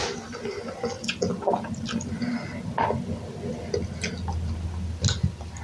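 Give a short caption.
Close-up chewing and slurping of noodles, with wet mouth clicks.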